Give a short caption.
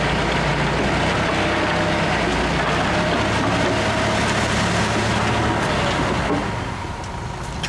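Diesel engine of heavy earthmoving machinery running loudly.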